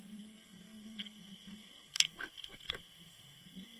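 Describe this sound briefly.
Underwater sound picked up by a camera in its housing on a fishing line.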